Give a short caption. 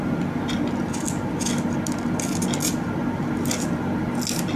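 Small kitchen knife chopping a green chilli on a plate: quiet, irregular crisp clicks as the blade cuts through and meets the plate, over a faint steady hum.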